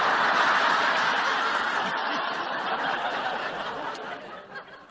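Sitcom studio audience laughing loudly all at once, the laughter peaking at the start and slowly dying away over several seconds.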